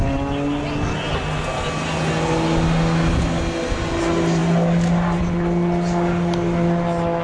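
Aircraft engine running with a steady droning hum that steps up slightly in pitch about two seconds in and again about four seconds in.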